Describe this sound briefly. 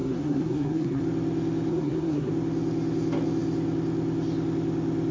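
Fire engine's diesel engine running steadily at an even pitch, with a few faint ticks and distant voices over it.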